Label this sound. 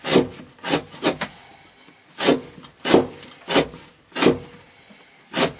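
knife whittling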